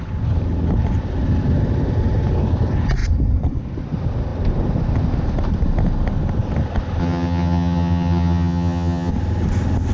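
A small sailboat's inboard diesel engine running steadily as a low hum, with wind rushing over the microphone. There is a single sharp knock about three seconds in.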